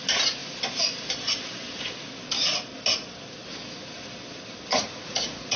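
A metal utensil scrapes and clicks against a stainless steel skillet in irregular strokes as chicken and vegetables are stirred, over a steady sizzle of the food frying.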